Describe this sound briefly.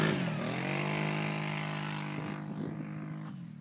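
ATV engine revving hard as the quad is driven around on the ice, its pitch climbing and dropping again and again.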